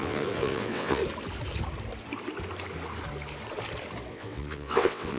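Shallow sea water sloshing and lapping around a person wading, with a sharper splash-like knock about four and a half seconds in.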